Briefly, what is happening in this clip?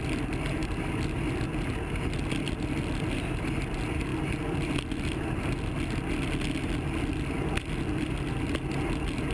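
Steady rush of wind buffeting a handlebar-mounted camera's microphone, mixed with road and tyre noise from a bicycle riding along at speed.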